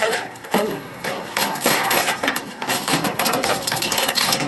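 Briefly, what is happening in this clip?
Hand tools on metal and loose metal parts clinking and rattling as an aluminum and steel part of a hot water heater is taken off.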